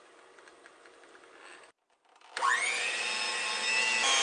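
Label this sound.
hand mixer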